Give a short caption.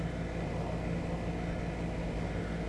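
Steady low electrical hum with a light hiss, from a running appliance or fan.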